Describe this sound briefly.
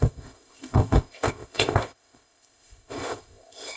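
Hands working date paste and chopped walnuts against a ceramic plate: irregular taps, soft thumps and light clinks on the plate.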